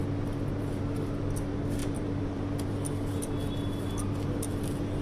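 Steady low electrical hum with faint, scattered soft ticks as warm cookie balls are rolled in icing sugar in a steel bowl.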